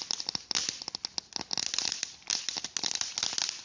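Ground firework spraying sparks, with a dense, continuous crackle of many small rapid pops.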